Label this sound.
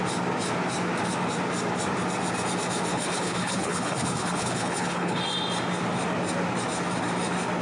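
pencil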